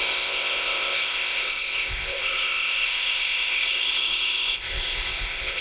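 Bosch GWX 18V-15 SC cordless mini angle grinder at its lowest speed setting, running steadily with a multi-material cutting disc as it cuts through a 50 mm PVC pipe. The high whine dips briefly twice near the end.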